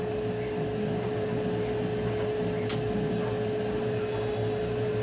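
Steady machine hum with a constant mid-pitched tone, and one sharp click about two and a half seconds in.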